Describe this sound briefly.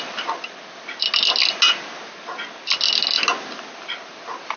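Gold hunter-case repeater pocket watch striking the hour on its gong.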